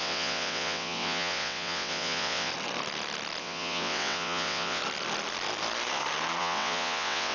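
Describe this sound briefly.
Motor scooter engines running as they ride in a group, heard from a moving scooter with wind rushing over the microphone.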